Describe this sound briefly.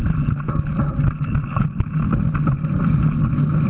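Steady rumble of a mountain bike ridden fast on a dirt singletrack, picked up by a bike-mounted action camera: tyre and trail noise mixed with wind on the microphone and a constant low hum.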